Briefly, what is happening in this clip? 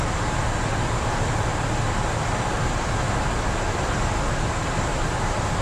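Steady hum of a stationary Kintetsu electric commuter train, heard from inside the cab: a low drone with faint steady higher tones from its onboard equipment.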